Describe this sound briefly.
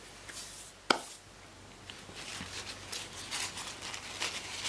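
A few sharp wooden knocks as the knife and sharpening board are handled on a wooden workbench.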